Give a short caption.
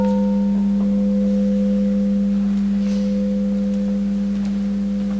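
White quartz crystal singing bowl ringing with one deep, steady tone and fainter higher overtones. It has just been sounded.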